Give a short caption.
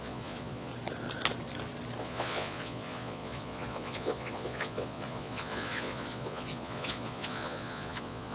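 Boston terrier biting and chewing a piece of raw carrot: irregular crunching clicks of teeth on the carrot.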